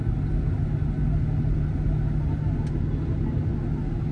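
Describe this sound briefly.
Boeing 737-800 cabin noise while taxiing: the CFM56 engines running at low power, heard inside the cabin over the wing as a loud, steady rumble with a low drone.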